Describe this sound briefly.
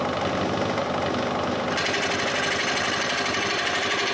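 Proxxon scroll saw running, its blade chattering up and down as it cuts a thin wooden part.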